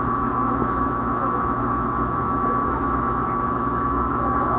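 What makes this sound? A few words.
aquarium pump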